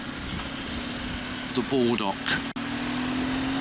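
BMW R1200GS boxer-twin engine running under way with wind and road noise, its note climbing slowly in the second half, with a brief drop-out near the middle.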